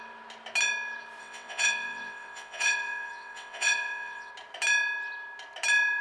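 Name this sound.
crossing bell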